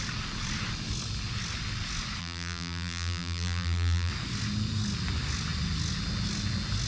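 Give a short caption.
A steady, low engine drone whose pitch wavers slowly up and down, with a faint, even chirping of insects above it.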